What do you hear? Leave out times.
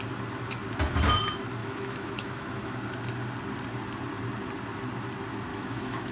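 A few metal clinks.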